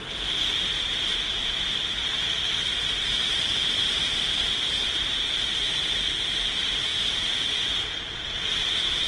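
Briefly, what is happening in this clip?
Wind and tyre noise on a helmet camera while riding a scooter along a gravel road.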